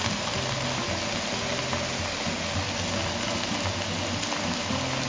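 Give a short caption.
Grated-potato pancakes shallow-frying in oil in a pan, a steady sizzle.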